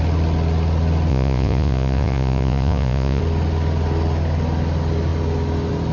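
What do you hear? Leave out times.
A 1946 Cessna 140's four-cylinder engine and propeller running steadily at low taxi power, heard from inside the cockpit as a loud, even drone.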